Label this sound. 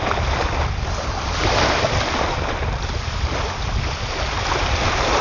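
ocean waves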